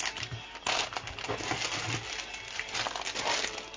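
Plastic packaging crinkling and rustling as it is handled, with a sharper crackle about a second in.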